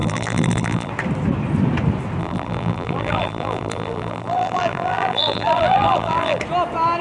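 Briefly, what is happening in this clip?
Indistinct shouts and chatter from soccer players and onlookers at an outdoor match.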